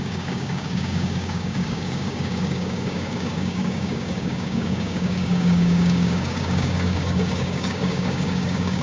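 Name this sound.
combine harvester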